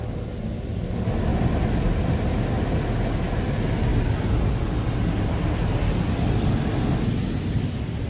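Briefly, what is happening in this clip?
Automatic tunnel car wash heard from inside a van's cabin: water spray and wash equipment beating on the body and windshield over a steady low rumble.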